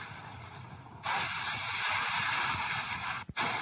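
A steady, wind-like hiss that starts abruptly about a second in and breaks off for an instant near the end before carrying on.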